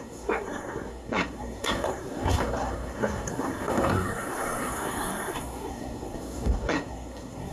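Sony CDP-CA70ES five-disc CD changer's tray and carousel mechanism working: a faint motor whir with a string of mechanical clicks and clunks as the drawer opens.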